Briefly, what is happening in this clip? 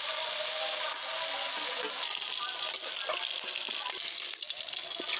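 Small shrimp sizzling in hot oil in a metal wok, with a metal spatula scraping and clicking against the pan as the fried shrimp are stirred and lifted out onto a steel plate.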